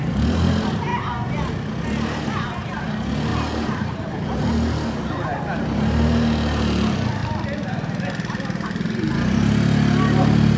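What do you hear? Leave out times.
Indistinct voices of people talking.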